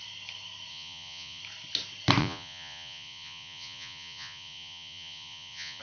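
A plastic hot glue gun set down on a hard surface with two sharp knocks about two seconds in, the second louder. After that come light taps and crinkles of a small rolled paper cone pressed in the fingers, over a faint steady high-pitched whine.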